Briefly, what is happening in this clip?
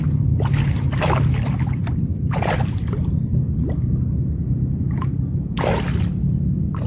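Soft water splashes and sloshes now and then, about eight short ones at uneven times.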